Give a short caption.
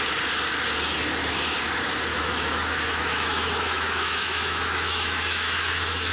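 Boeing C-17A Globemaster III's Pratt & Whitney F117 turbofan engines running on the ground after start: a loud, steady jet noise with a high whine.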